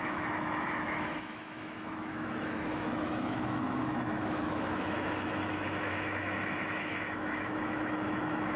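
Steam cleaner wand jetting steam through a round brush head onto concrete: a steady hiss over a constant machine hum, easing off briefly about a second in before coming back up.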